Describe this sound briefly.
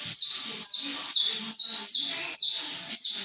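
Male saffron finch (canário-da-terra) singing in a cage.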